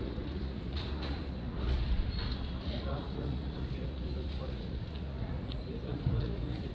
National Chi Nan University, 埔里鎮 - In the school's Square
In the school's Square